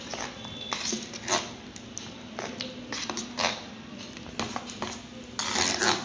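A spoon stirring cake batter in a bowl, with irregular clinks and scrapes against the bowl, busier near the end.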